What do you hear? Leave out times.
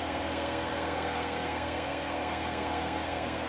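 Portable generator's engine running at a steady speed, an even drone that holds unchanged throughout.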